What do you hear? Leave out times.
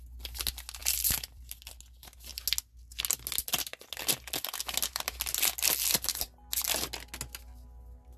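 A foil trading-card booster pack wrapper crinkling and being torn open by hand, in a run of short crinkles that come and go.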